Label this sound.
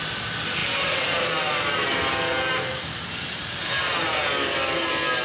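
power tool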